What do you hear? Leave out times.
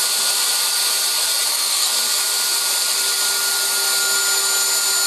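CNC router spindle running at high speed with a steady whine, its small bit milling a curved profile into a wooden board.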